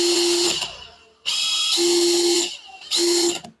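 DeWalt DCF850 brushless impact driver spinning with no load in three short trigger pulls. In the second pull the whine climbs in pitch as the variable-speed trigger is squeezed further.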